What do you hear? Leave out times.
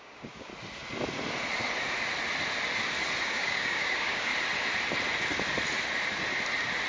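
Tokaido Shinkansen N700A high-speed train passing at speed.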